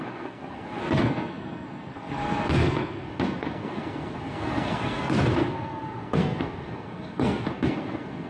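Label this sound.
fireworks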